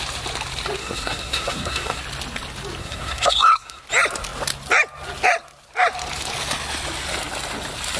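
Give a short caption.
Dogs barking in short bursts while playing.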